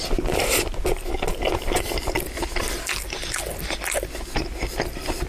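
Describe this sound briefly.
Close-miked mouth sounds of a person chewing a mouthful of a fast-food sandwich: irregular short clicks and smacks, a few of them louder.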